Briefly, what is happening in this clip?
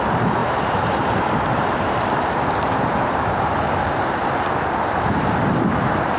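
Steady wind rumble on the camera microphone over a low, even outdoor background noise.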